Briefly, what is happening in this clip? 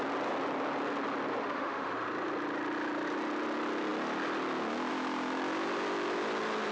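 Off-road motorcycle engine under hard riding, its note climbing and dropping again and again as the throttle is worked and gears change, over a steady rushing noise.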